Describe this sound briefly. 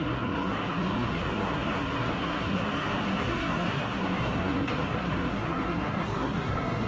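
Taiwan Railway electric multiple unit commuter train pulling out of the station. Its traction motors whine up in pitch as it gathers speed over the steady rumble of the wheels.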